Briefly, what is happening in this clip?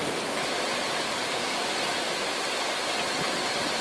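Heavy rain falling steadily, an even hiss, with a few short sharp taps scattered through it.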